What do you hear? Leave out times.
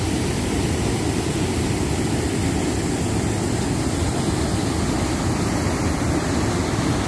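Waterfall pouring down a rock face, a loud, steady, unbroken rush of falling water.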